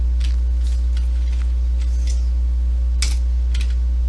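Scattered keystrokes on a computer keyboard, with a louder key press about three seconds in. A steady low electrical hum runs underneath.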